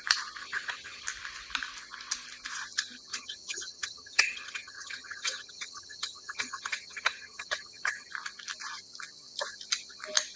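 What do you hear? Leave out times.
A cat eating wet cat food, chewing and licking.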